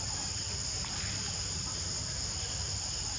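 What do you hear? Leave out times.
Steady, high-pitched insect chorus.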